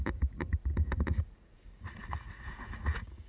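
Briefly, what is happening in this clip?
Close handling noise from paragliding gear.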